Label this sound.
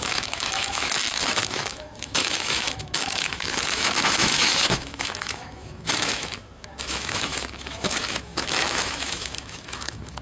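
paper wrapping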